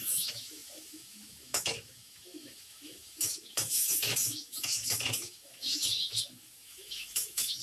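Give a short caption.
Metal spatula scraping and clinking against a metal wok in irregular bursts as tomatoes for a chutney are stirred.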